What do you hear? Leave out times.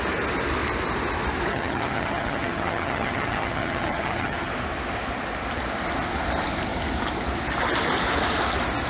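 Shallow creek and small cascade rushing steadily.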